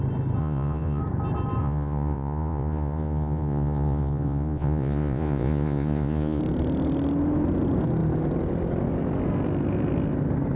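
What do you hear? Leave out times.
Motorcycle engine running steadily at riding speed under heavy wind noise on a helmet-mounted microphone, with the noise of surrounding road traffic.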